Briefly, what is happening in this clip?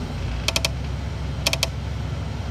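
City bus on the move, heard from inside.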